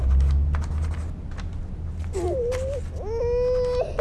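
A young child crying in a tantrum: two long high wails in the second half, the last one held steady for about a second. A few faint taps sound earlier.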